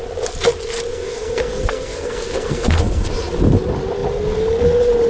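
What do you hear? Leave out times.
Onewheel electric board's hub motor whining as it rolls along a dirt trail, the pitch wavering with speed.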